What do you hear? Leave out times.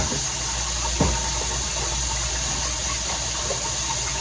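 Seasoning bottles and jars knocking as they are taken out of a kitchen cabinet and set down.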